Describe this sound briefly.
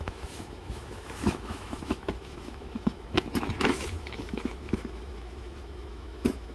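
A young orange tabby cat rummaging in a zippered fabric bag of treats.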